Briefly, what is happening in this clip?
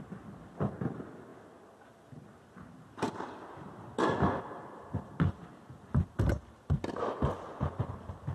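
Tennis balls struck with rackets in an echoing indoor tennis hall: a few ball bounces on the court.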